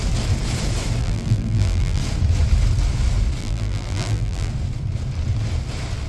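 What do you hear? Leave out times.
Heavy rain pelting the car's windshield and roof, heard from inside the moving car, with a steady low rumble underneath.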